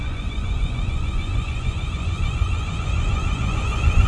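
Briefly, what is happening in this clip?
Siemens Desiro Class 450 electric multiple unit arriving, its traction motors giving a high whine of several steady tones over a low rumble of wheels on rail. The sound grows louder as the train draws up close.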